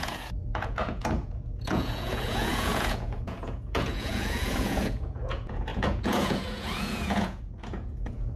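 Cordless drill with a 10 mm socket backing out headlight mounting bolts. It makes four short runs, the motor speeding up and winding down each time, with clicks and clatter from the tool and socket between runs.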